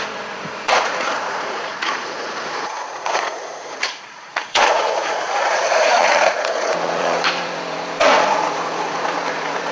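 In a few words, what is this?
skateboard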